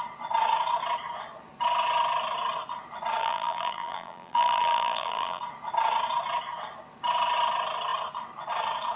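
Battery-powered toy dog from the Bad Dog game playing its recorded snoring through a small speaker. The snores repeat in a steady cycle about every two and a half seconds, each in two parts, while the dog is asleep and has not yet woken to bark.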